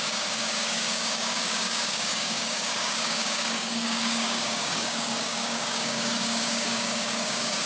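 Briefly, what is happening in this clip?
Battery-powered Nilfisk BA531D walk-behind scrubber dryer running while scrubbing: a steady rushing hiss from its vacuum motor with a low hum underneath.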